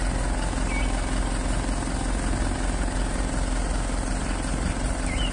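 Truck engine running steadily to drive the hydraulics of a truck-mounted boom lift as it raises the basket, with a constant hum. A few short bird chirps near the end.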